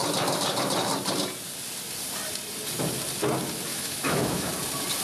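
Food sizzling and hissing in a hot metal cooking pan. Dense scraping and stirring clicks fill the first second and a half, and a few sharp knocks of a metal ladle on the pan come around the middle.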